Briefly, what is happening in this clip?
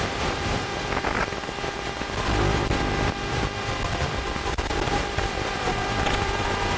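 Loud hiss and buzz on the onboard audio feed of an Aurora 90GT micro FPV quadcopter in flight.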